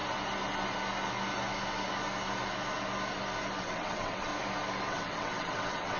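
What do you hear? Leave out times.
Handheld electric heat gun blowing hot air to dry wet watercolor paint.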